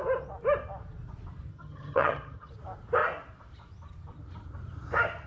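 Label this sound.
animal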